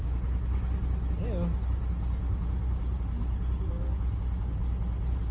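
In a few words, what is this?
car engine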